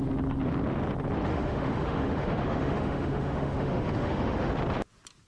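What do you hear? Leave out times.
Bass boat's outboard motor running under way, a loud steady drone with wind rushing over the microphone.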